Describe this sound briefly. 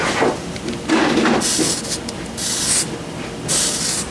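Hot soldering iron tip wiped on a wet sponge, sizzling in four short hissing bursts as the water flashes to steam.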